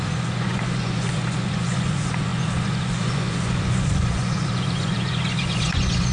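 Hands working a tripod-mounted telescoping vertical antenna, with a single sharp click near the end, over a steady low hum.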